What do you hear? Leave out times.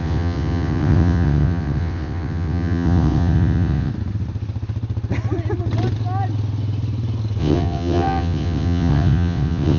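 ATV engine running steadily while the quad sits high-centred in a muddy rut.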